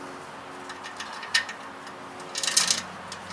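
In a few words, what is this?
bolt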